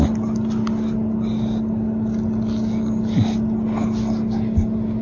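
A steady low hum, broken by three brief low sounds from the pit bull puppy: one just after the start, one about halfway through, and a dull thump a second and a half later.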